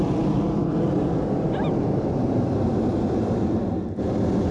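Hot air balloon's propane burner firing in a long, loud, steady roar, with water splashing as the wicker basket skims the river surface.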